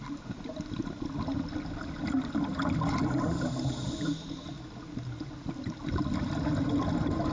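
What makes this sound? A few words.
scuba bubbles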